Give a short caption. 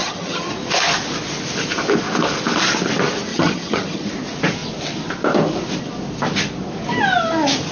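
Hands in thin plastic gloves crumbling and rubbing pieces of leftover flatbread over a steel bowl: a run of crinkling, rustling strokes, with crumbs falling into the bowl.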